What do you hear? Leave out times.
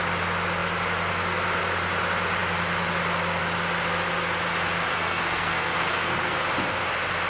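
A log loader's John Deere 6059T six-cylinder turbo diesel engine running steadily while the boom swings, with a higher whine that drifts in pitch and a few light knocks.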